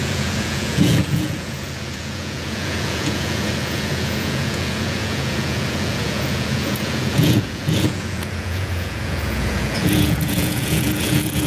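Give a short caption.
Industrial single-needle lockstitch sewing machine stitching two fabrics joined through a fabric joint folder, over a steady motor hum.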